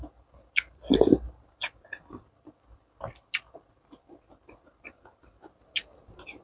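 Close-miked eating sounds of bakso meatball soup with noodles: wet chewing, mouth smacks and scattered short clicks, with a louder slurp of noodles about a second in.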